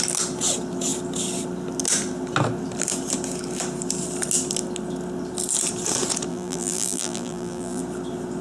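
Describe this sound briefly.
Scotch tape being pulled off, torn and wrapped around two AA batteries held together: scattered short rips and rustles.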